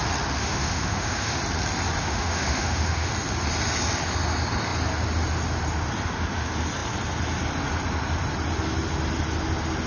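Mini quadcopter's small motors and propellers whining faintly and high, the pitch shifting as it flies at a distance, over a steady low rumble.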